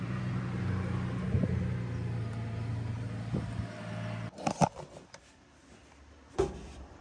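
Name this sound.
engine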